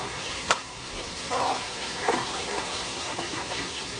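Ground chicken sizzling as it sautés in a wok, stirred with a spatula, with a sharp clack of the spatula against the pan less than a second in.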